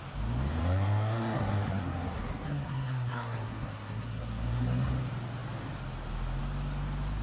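Engine of a ZiL-157 six-wheel-drive truck loaded with logs, revving up about half a second in and then pulling steadily under load as it fords a river, with the rushing water of the river around it.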